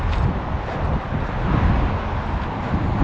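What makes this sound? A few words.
footsteps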